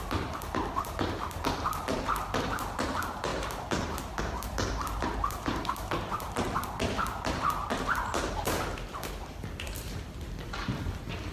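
Skipping rope tapping a hard floor and feet landing, in a steady rhythm of about three taps a second, while the skipper jogs forward and double-jumps back. The tapping stops about eight and a half seconds in.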